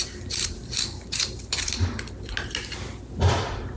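Light, quick clicks and taps of makeup tools and containers being handled, about a dozen small sharp sounds, with one louder thump near the end.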